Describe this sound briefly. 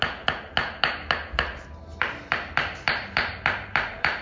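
Tok Sen massage.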